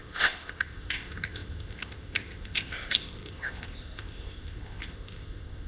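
Cat chewing cooked fish, wet smacking clicks coming in a quick run over the first three seconds or so, then fewer and fainter.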